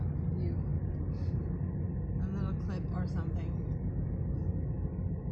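Steady low rumble of road and engine noise inside a moving car's cabin, with a faint voice briefly about halfway through.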